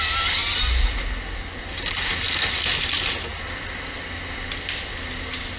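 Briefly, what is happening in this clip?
Timberjack 1470D harvester head processing a spruce stem.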